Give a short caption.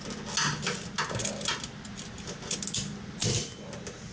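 Hands fitting a rubber protective sleeve around a fuel hose against a car's frame: scattered light rustling and handling clicks.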